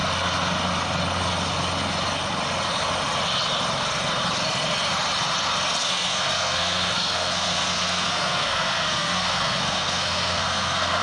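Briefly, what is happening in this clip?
Airbus H225M Super Cougar helicopter running with its main rotor turning: its twin turboshaft engines give a steady whine over a constant rush of rotor and engine noise.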